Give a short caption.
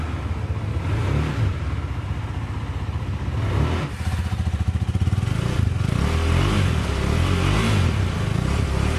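KTM 390 Duke's 373 cc single-cylinder engine running in neutral and heard at its stock exhaust silencer: a steady idle, with the revs raised several times.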